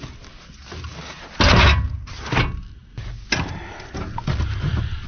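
A few knocks and clunks as a man handles the controls and shifts on the seat of a compact tractor, the loudest a little over a second in, over a low uneven rumble.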